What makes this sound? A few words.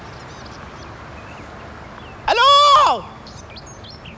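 voice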